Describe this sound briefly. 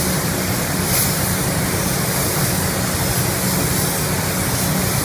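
Steady rushing hiss of compressed-air spray painting in a paint booth: the spray gun's air jet together with the booth's ventilation, running without a break at an even level.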